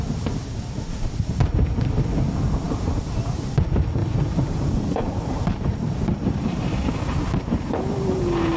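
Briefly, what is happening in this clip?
Aerial fireworks shells bursting in the distance: a dozen or more sharp booms at irregular intervals, over a steady low rumble of background noise.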